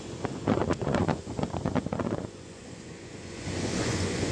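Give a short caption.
Wind rushing and buffeting over the microphone of a moving vehicle, rising and falling in gusts, with the vehicle's engine running underneath.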